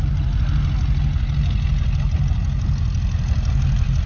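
Boeing Stearman biplane's radial engine idling, a steady low rumble with a rapid beat.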